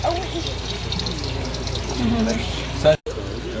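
Steady trickling and bubbling water from an aquarium's pump and filter, under indistinct voices.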